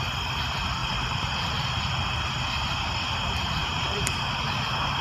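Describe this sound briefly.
Steady chorus of night insects such as crickets and katydids, holding a constant high drone, over a low steady rumble.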